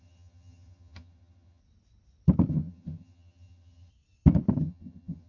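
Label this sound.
potatoes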